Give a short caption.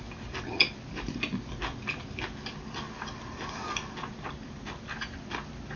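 Close-up chewing of stewed meat with the mouth closed.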